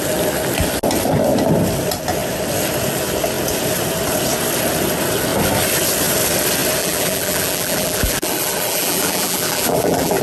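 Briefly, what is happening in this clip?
Meat stir-frying in a hot pan: a steady sizzle.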